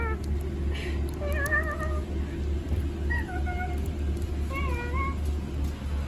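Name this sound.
meowing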